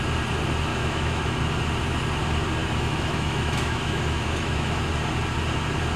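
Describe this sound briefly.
Hardinge HC chucker turret lathe running with a steady, even hum.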